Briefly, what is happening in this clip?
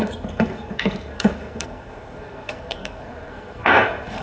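Plastic rice paddle scraping and tapping against a rice cooker's inner pot while mixing cooked rice with radish and corn: scattered light taps.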